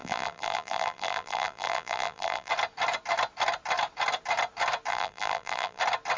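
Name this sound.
clock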